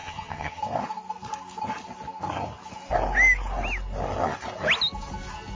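Dog growling and snarling in rough bursts, with a few short bird chirps in the second half and a rising whistle near the end.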